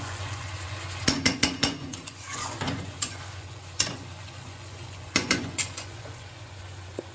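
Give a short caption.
Chicken and onions sizzling in oil in a metal kadai while a flat metal spatula stirs and scrapes, clinking against the pan many times.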